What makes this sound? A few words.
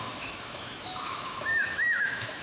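bird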